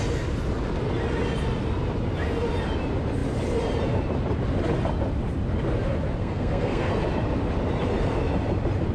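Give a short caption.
Union Pacific intermodal freight train led by GE C44ACM and AC4400CW locomotives.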